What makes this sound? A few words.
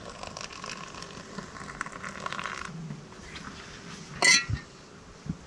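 kettle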